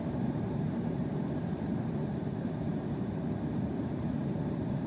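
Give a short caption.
Steady cabin noise inside an Embraer E190 taxiing: its twin GE CF34 turbofans running at taxi power, together with the rolling rumble of the airliner moving along the taxiway, and a faint steady high whine on top.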